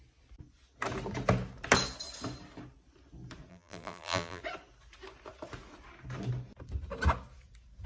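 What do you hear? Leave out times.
Irregular knocks, taps and rustles of small objects being handled and set down.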